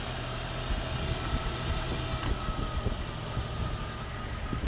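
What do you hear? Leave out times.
2000 Jeep Cherokee XJ's 4.0-litre Power Tech inline-six idling steadily under the open hood, with a faint steady whine above the engine note.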